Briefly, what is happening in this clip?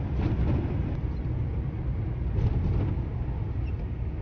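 Steady low rumble of engine and tyre noise inside the cab of a moving GAZelle Next van on a snowy road, swelling slightly a couple of times.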